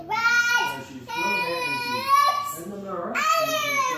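A young girl singing, holding long notes that slide up and down in pitch with short breaks between phrases.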